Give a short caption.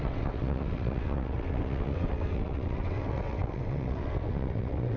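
A 50cc scooter's engine running steadily under a rider cruising at road speed, mixed with wind rushing over the microphone.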